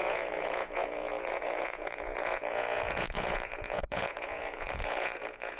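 Gigahertz Solutions HF59B radio-frequency meter's speaker buzzing loudly and steadily as it picks up the radiation from a running microwave oven, with a single sharp click about four seconds in. The loudness of the buzz is the sign of very high readings, which the owner says max out the meter near the oven.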